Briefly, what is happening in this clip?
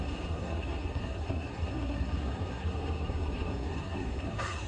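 British Rail Class 20 diesel locomotive moving slowly past, its English Electric eight-cylinder diesel engine giving a steady low rumble with the high, steady whistle of its turbocharger over it.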